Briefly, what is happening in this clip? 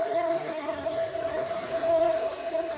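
Shark Vertex AZ2002 upright vacuum running over carpet: a steady motor whine over the rush of air.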